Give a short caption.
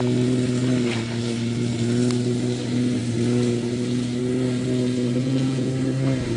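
A motor running with a steady low hum.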